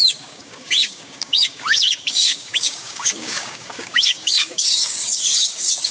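Baby macaque screaming: a string of shrill cries, each falling in pitch, coming about two a second.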